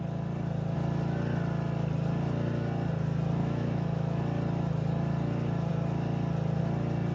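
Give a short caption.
Gasoline-powered Kärcher pressure washer running steadily.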